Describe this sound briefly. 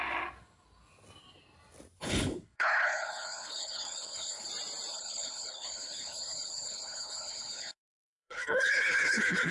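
A string of different animal sounds cut one after another.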